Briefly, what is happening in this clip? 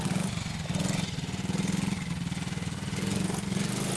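Twin-shock trials motorcycle engines running at low speed, the revs rising and falling again and again as the throttle is worked over obstacles.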